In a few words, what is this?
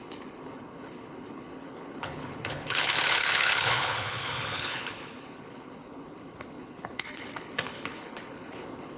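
impact wrench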